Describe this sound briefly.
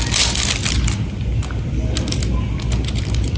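Diamond-painting pen pressing small resin drills onto the sticky canvas: light, irregular clicks and taps.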